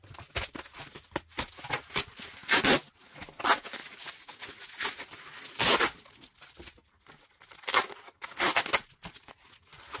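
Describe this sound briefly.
Yellow packing tape being cut and ripped off bubble-wrapped parcels, with the bubble wrap crinkling: irregular spurts of tearing and rustling with short pauses between them.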